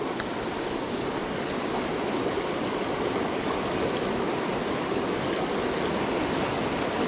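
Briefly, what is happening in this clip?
Shallow rocky river running over stones: a steady rushing wash of water.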